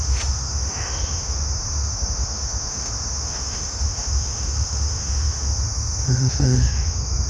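Steady, high-pitched chorus of crickets in summer brush, with a low rumble underneath from handling or wind on the microphone.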